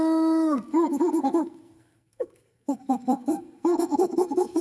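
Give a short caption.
A woman making wordless attention-getting noises at puppies.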